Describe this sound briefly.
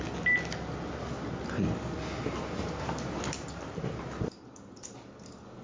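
A single short beep from a cordless phone handset as its button is pressed to end the call, over low room tone with a few light knocks of handling.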